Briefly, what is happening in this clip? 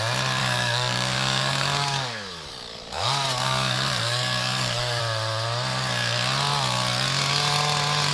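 Chainsaw cutting wood, its engine note wavering as the chain bites and eases, with a few brief drops in speed.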